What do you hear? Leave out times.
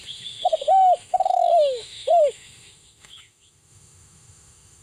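Spotted dove cooing.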